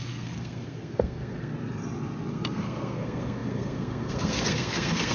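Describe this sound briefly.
Beef steaks searing in hot oil in a frying pan.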